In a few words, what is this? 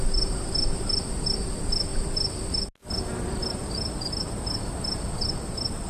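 insect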